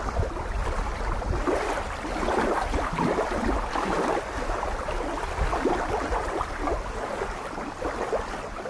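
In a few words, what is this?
waves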